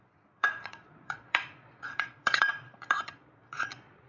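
Steel spoon knocking and scraping against stainless steel bowls as chopped coriander is pushed out of one bowl into another: a quick irregular series of ringing metallic clinks.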